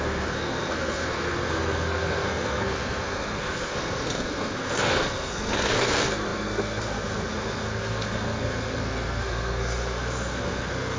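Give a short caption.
Dennis Trident 12 m double-decker bus running on the road, heard from inside the passenger cabin: a steady engine and road rumble that swells and eases. Short sharp rattles from the bodywork.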